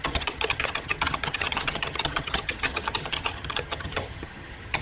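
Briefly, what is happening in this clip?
Computer keyboard typing: rapid runs of keystrokes with short pauses between them, as a sentence is typed out.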